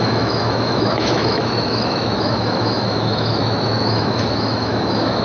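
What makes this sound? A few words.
cricket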